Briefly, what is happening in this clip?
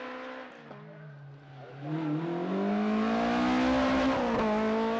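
Peugeot 106 rally car's four-cylinder engine at full throttle, the note climbing and dropping back again and again as it shifts gear and lifts for the bends.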